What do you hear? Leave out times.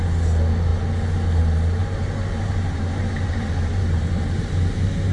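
Caterpillar 320D L hydraulic excavator's diesel engine running under working load, its low note shifting as the arm and bucket dig.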